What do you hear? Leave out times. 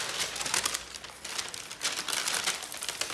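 Baking paper crinkling and rustling in irregular crackles as a large sheet of rolled-out melwi dough on it is handled.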